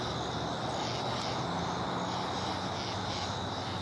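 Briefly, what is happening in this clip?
Crickets chirping steadily in a fast, continuous pulse.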